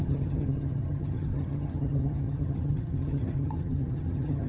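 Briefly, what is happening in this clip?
Steady low rumble of a c2c electric train running at speed, heard from inside the carriage, with a faint steady whine above it.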